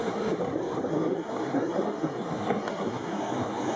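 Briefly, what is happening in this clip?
Rough sea surging and breaking against a stone sea wall, a steady rush of surf with no let-up, with wind buffeting the microphone.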